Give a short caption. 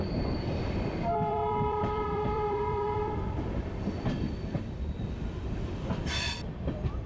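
Diesel locomotive running close ahead, heard from the leading coach, with a steady engine and wheel rumble.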